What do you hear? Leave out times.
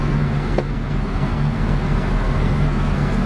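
Caterpillar 3126E inline-six diesel engine of a Ford F750 idling steadily.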